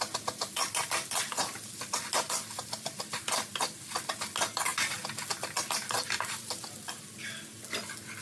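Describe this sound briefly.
Wooden spatula scraping and knocking against a metal wok as fried rice is stirred and tossed.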